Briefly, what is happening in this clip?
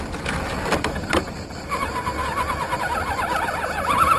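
Electric motor and geared drivetrain of an Axial SCX10 1/10-scale RC crawler whining under throttle, picked up by a camera mounted on the crawler.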